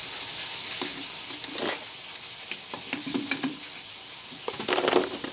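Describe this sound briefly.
A steady hiss of water running through the open plumbing, which cannot be shut off.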